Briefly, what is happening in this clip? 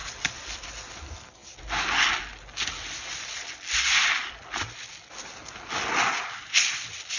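Foam-soaked sponges squeezed in a gloved fist, giving wet squelches and crackling suds.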